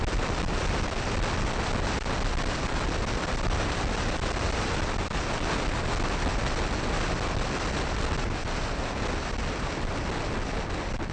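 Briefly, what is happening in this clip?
Loud, steady wind buffeting the microphone of a camera on a moving Vespa GTS scooter, with the scooter's running and road noise mixed in.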